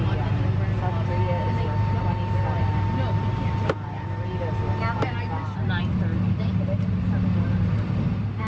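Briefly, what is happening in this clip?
Inside an Airbus A319 cabin at the gate: a steady low hum from the aircraft's systems.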